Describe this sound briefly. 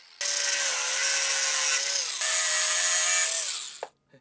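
Angle grinder with a cut-off disc cutting steel bolts off flush with a plywood jig block: two loud cutting passes with a steady whine.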